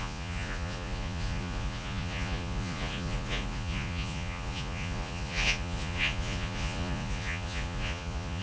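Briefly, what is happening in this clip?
A cat chewing and crunching on a small rodent it has caught, with irregular wet crunches and small clicks.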